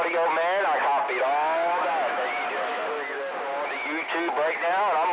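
A voice coming in over a CB radio, thin and tinny with the low and high ends cut off, talking without a break.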